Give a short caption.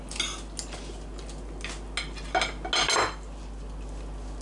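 Metal spoons and forks clinking and scraping on ceramic dinner plates as two people eat, in a handful of short clinks.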